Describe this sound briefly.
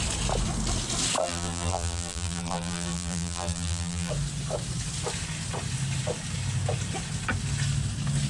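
Domestic hens clucking.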